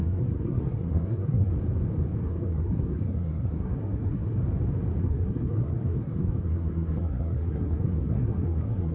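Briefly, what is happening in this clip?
Steady low roar inside the passenger cabin of an Airbus A321: engine and airflow noise.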